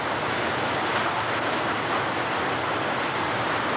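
Tornado winds buffeting a camcorder microphone, a steady rushing noise with no let-up.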